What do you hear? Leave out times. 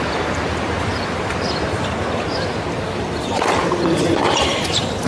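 Tennis ball struck by rackets and bouncing on a hard court: a quiet crowd hush.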